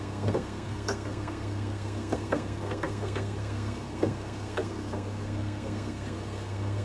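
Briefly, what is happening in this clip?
A thirty-odd-year-old outboard motor runs steadily on a small open boat, with a few short, light knocks scattered through.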